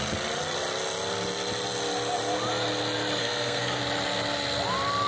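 Destruction derby car engine revved up and held at high speed for about five seconds. Near the end a single higher whine slides in.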